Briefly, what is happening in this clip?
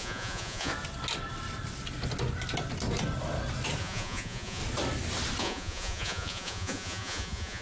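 Ferry cabin doors and their latches being worked: a string of clicks and knocks.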